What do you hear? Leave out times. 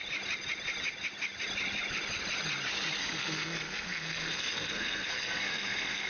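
A milling machine's slitting saw cutting a slot through a cast-iron mandrel.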